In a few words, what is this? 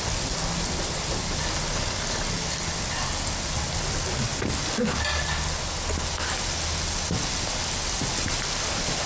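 frying pan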